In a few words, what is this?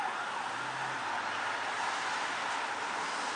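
siren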